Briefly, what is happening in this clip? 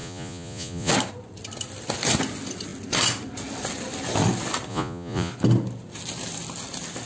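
Plastic bubble wrap crinkling and rustling as hands pull it off a cardboard box, with irregular sharp crackles scattered throughout.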